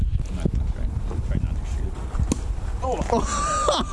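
Low wind rumble on the microphone, with a single sharp click about two and a half seconds in. Near the end a person's voice makes high, sliding sounds without words.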